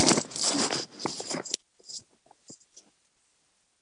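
Crackling, broken-up audio from a poor video-call connection that cuts off abruptly after under two seconds, followed by a few faint clicks and then dead silence.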